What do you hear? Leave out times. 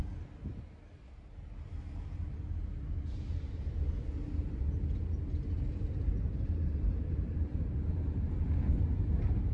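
Steady low rumble of road and engine noise from a car driving slowly, heard from inside the cabin.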